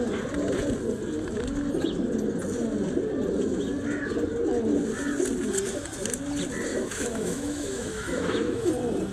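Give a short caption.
A loft of domestic pigeons cooing all at once, many low overlapping coos forming a continuous warbling chorus.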